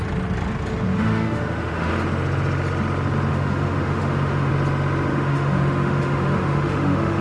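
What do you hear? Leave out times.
Tractor engine running with a steady hum.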